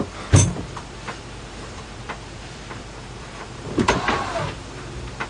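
Someone rummaging through drawers and cupboards: a sharp clack about half a second in, a few light knocks, then a short scraping slide about four seconds in.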